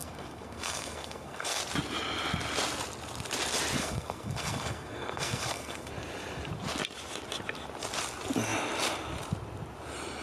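Footsteps shuffling and crunching through dry leaf litter on a forest floor, about one step a second. About two-thirds of the way through there is a single sharp click.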